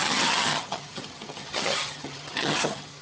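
Cardboard scraping and rubbing as a packing insert is worked loose from a large box: a steady scrape for just over a second, then two brief rustles.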